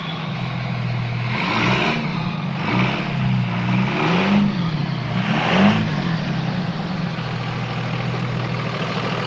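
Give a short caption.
2002 Dodge Ram 2500's Cummins turbo-diesel engine, exhausting through bed-mounted stacks, running as the pickup drives around slowly.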